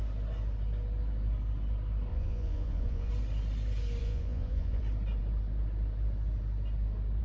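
Demolition excavator running with a steady low engine rumble and a faint wavering hydraulic whine as it works its arm over the rubble. A short burst of hiss comes about three seconds in.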